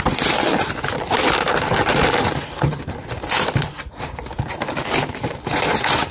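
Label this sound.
plastic packaging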